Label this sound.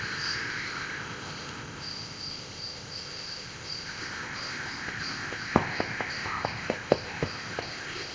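crickets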